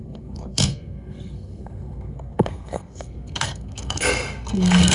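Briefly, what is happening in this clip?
Small plastic and die-cast toy trains being handled and moved on plastic track: a few sharp clicks.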